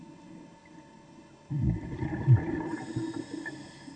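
Scuba diver exhaling through a regulator underwater: a burst of bubbles rumbling and gurgling, starting suddenly a little under two seconds in after a quiet stretch.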